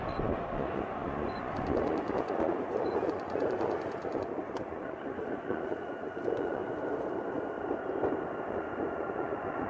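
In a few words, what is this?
jet airliner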